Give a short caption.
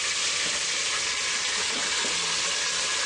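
Breasted dove meat frying in hot oil in a deep pot, sizzling and spattering hard with a steady hiss.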